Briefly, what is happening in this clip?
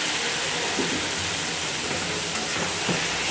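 Soya chunks and potatoes sizzling in oil and masala in a kadai, being fried down after a splash of water, while a spatula stirs and scrapes through them.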